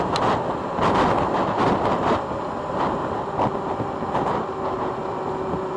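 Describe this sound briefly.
Motorcycle engine running on the move, with wind rushing over the microphone.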